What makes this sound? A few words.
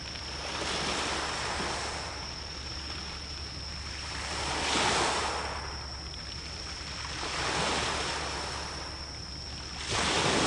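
waves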